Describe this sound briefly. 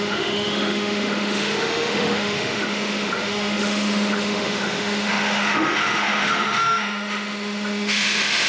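Milking parlour machinery running.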